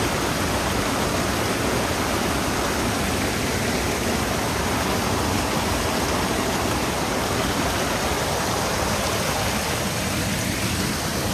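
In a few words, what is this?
stream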